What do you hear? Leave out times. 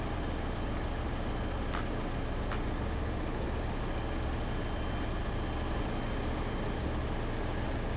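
Heavy diesel engines running steadily with a low hum: the rotator tow truck powering its boom, and the JCB telehandler left running.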